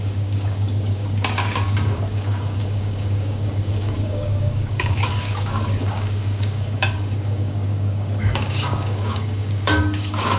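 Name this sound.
cooking utensil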